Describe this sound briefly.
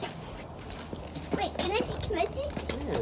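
People talking at a distance, faint and indistinct, in a few short stretches, with occasional light clicks between them.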